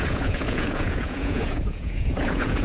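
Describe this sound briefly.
Mountain bike ridden fast down a dirt and rock singletrack: tyres rolling over dirt and stones, with frequent knocks and rattles from the bike over bumps and wind buffeting the camera's microphone.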